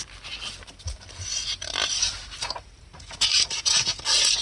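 Soft rustling and rubbing of a hardback book being handled and moved, in two spells with a short break about three seconds in.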